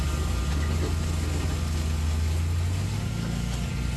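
Side-by-side UTV engine running steadily under load while it crawls through brush on a steep slope, heard from the cab, with the towed Swisher rough-cut mower running along with it. The engine note shifts a little about three seconds in.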